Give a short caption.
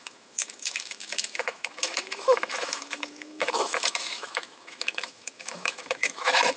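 Scattered light plastic clicks, taps and rustles as the blow dryer's plastic housing and end cover are handled and pressed back into place.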